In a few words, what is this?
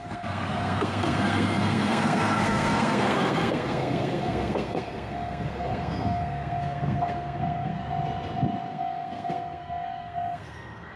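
train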